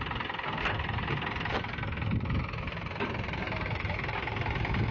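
Mahindra tractor's diesel engine running steadily, with two sharp clicks about a second in and a second after that.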